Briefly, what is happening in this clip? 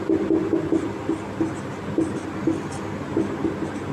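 Marker pen writing on a whiteboard, in short, irregular strokes.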